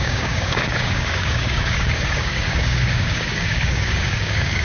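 Water of a pondless waterfall splashing and trickling over stacked rocks into a shallow stream: a steady rushing with a low rumble underneath.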